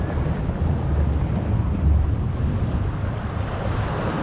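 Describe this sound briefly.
Small ocean waves breaking and washing up onto a rocky shore.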